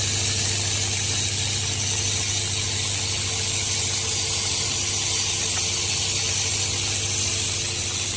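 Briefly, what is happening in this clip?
Vibratory bowl feeder running: a steady low hum under a continuous dense metallic rattle of M5 hex-head bolts jostling in the steel bowl and travelling along its spiral track.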